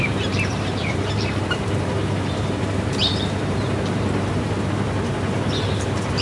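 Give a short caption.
Small birds chirping in quick, falling notes.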